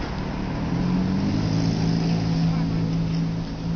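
A motor vehicle engine running steadily at a street intersection, growing louder about a second in and easing off near the end, over the hiss of traffic and wind.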